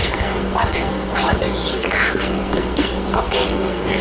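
A young child's soft, whispered voice in faint snatches, over a low steady hum.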